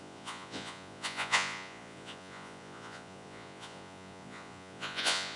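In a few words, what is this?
laptop RAM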